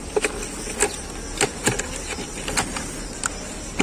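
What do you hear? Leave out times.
Metal hive tool clicking and tapping against a wooden hive lid and its metal latch clips, about eight sharp clicks at irregular intervals, over a faint hum of bees.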